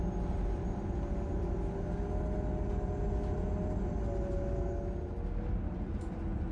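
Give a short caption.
Inside a moving city bus: steady low engine and road rumble with a faint wavering whine and light rattles.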